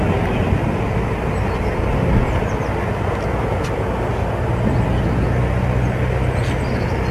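A vehicle engine running with a low, continuous drone that settles into a steadier, even hum about halfway through.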